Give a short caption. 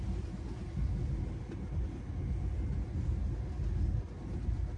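GE U20C (GEU-20 class) diesel-electric locomotive running along the line, heard from its cab: a steady deep engine rumble mixed with wheel-on-rail noise.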